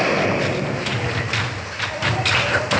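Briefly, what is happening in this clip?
Taekwondo kicks striking a handheld kicking paddle, several dull thuds in a row.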